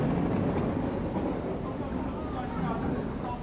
Da'an District, Taipei - Thunderstorm